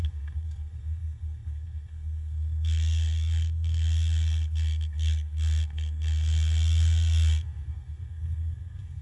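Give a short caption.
Porsche 924 race car's four-cylinder engine running at low revs as the car rolls slowly, heard inside the stripped cabin.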